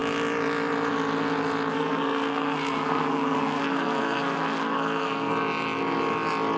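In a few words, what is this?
motorboat engine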